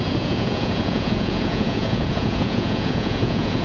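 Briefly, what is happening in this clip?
Freight train rolling along, heard from aboard an open railcar: a steady rumble and rattle of steel wheels on rail.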